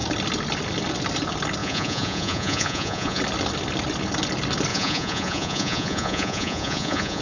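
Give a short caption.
A steady rushing background noise, with a few brief, high chirps from house sparrows scattered through it.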